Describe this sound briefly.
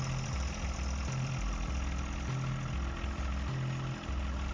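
John Deere 1025R subcompact tractor's three-cylinder diesel engine running steadily while the tractor is driven at low speed.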